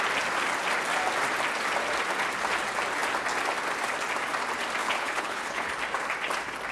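Audience applauding to welcome a speaker: a dense, steady patter of many hands clapping that begins to fade near the end.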